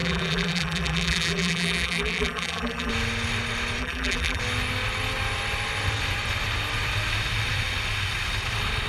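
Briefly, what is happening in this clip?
Formula Yas 3000 single-seater race car engine running at speed, over a loud, steady rush of noise.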